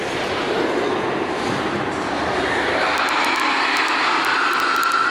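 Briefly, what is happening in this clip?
Steady machinery noise from a CO2 stunning elevator, with long, monotone pig screams from pigs further down the shaft. These are most likely a residual brainstem reaction and larynx spasms in unconscious pigs.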